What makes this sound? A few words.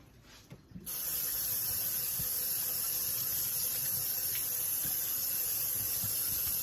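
water tap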